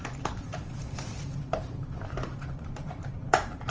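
Trading card packs and cards being handled: soft rustles and light clicks, with two sharper clicks near the end.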